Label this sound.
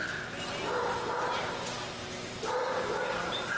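dog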